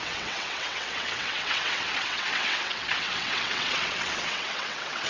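Pool fountain splashing: a steady rush of falling water, a little louder in the middle.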